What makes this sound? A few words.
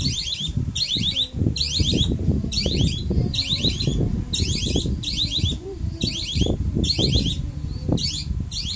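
whistle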